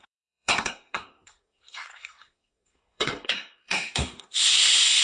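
Metal clinks of a pressure cooker's lid and whistle weight being handled, then, about four and a half seconds in, the pressure cooker's whistle blowing off steam in a loud, steady hiss that lasts under two seconds.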